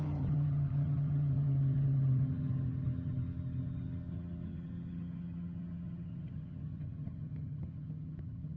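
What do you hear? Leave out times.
Yamaha Tracer 900 GT's inline three-cylinder engine through an Akrapovic titanium full exhaust with the dB killer removed. It holds steady revs.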